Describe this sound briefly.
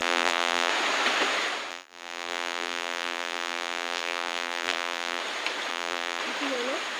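Steady rushing of a shallow forest stream flowing under a stick footbridge.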